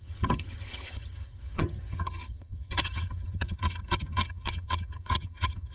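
Papery rustle of onion skin being peeled with a knife, a single knock about two seconds in, then a kitchen knife chopping an onion on a wooden chopping board in quick, regular strokes, about four or five a second, from about three seconds in.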